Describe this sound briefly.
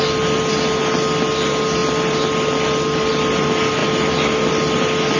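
Steady, even hiss with a faint constant hum: a gas stove burner on a low flame under a dry iron pan. There is no crackle or sizzle from the egg.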